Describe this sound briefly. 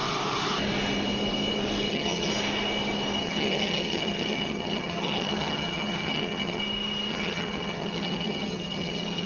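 Lockheed Martin F-22 Raptor's twin Pratt & Whitney F119 turbofan engines running at taxi power: a steady jet rush with high-pitched turbine whine.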